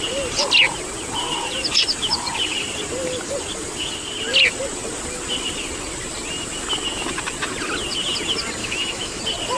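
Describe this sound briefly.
Night chorus of calling animals.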